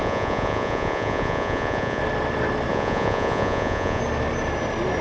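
Heavy rotator tow truck running steadily, with a constant high whine over the engine noise.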